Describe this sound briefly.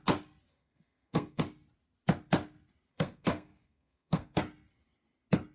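A pry bar and hammer working trim strips off mobile home wall paneling, with irregular knocks and cracks.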